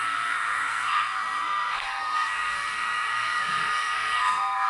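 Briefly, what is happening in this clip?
Electric hair clippers buzzing steadily as they fade the hair, the buzz cutting off and resuming at a slightly different pitch a few times, with a couple of brief low thuds.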